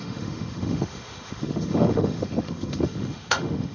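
Wind rumbling on the microphone of a moving bicycle, with road noise from the bikes climbing rough asphalt. A single sharp click comes about three and a half seconds in.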